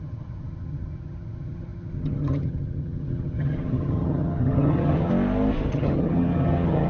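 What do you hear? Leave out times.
Straight-piped 2008 Subaru Impreza WRX STi with a Tomei Expreme Ti exhaust.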